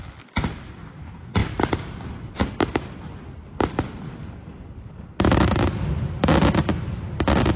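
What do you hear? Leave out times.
Daytime aerial fireworks: shells bursting overhead as sharp bangs, some single and some in quick clusters, over a continuous rumble of echo.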